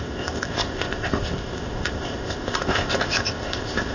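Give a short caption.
Irregular light clicks and metallic taps of a small screwdriver, screws and motor being fitted into a wooden RC boat hull.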